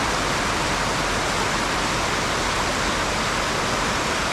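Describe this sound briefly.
White water rushing over rock ledges in a small waterfall and rapids, a steady loud rush of water.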